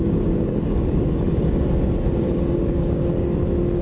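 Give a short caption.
Chevrolet Corvette ZR1's supercharged 6.2-litre V8 at full-throttle acceleration, heard from inside the cabin. Its pitch climbs through each gear and drops at five upshifts.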